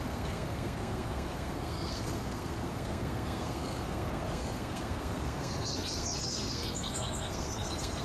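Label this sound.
bird ambience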